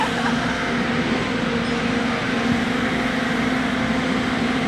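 A steady mechanical hum over an even rushing noise, the level holding constant with no separate events.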